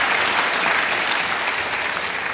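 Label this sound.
applause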